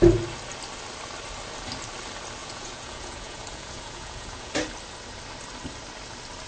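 Moong dal murukku dough deep-frying in hot oil in a kadai: a steady bubbling sizzle from dough just put into the oil. There is a low thump just after the start and a light click about four and a half seconds in.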